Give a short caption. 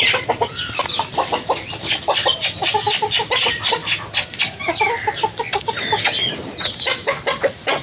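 Chickens clucking as they feed.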